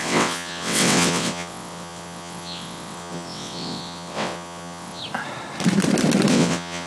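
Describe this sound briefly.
Pigeons bathing in a shallow tray of water, flapping their wings and splashing in short bursts.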